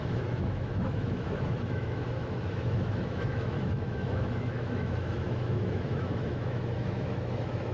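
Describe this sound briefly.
Amtrak passenger train rolling along, heard from its rear car: a steady low rumble of wheels on the rails.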